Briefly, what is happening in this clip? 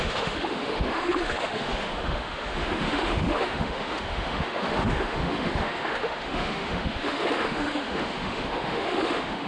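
Gusty wind buffeting the microphone over small waves lapping at a shallow shoreline.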